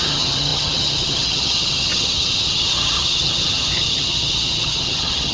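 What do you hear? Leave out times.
A steady chorus of insects: a continuous high-pitched shrill that holds level throughout.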